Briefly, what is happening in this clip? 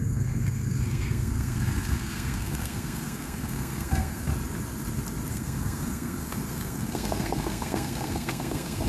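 Battered banana fritters deep-frying in hot oil in a pan.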